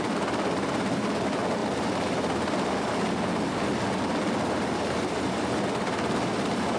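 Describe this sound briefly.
Sikorsky S-92 helicopter's twin turboshaft engines and main rotor running at high power as it lifts off and climbs away: a loud, steady rotor and engine noise with a thin high whine above it.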